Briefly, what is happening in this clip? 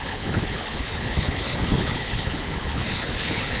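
An 1860s open-cab steam locomotive pulling a train away from the station.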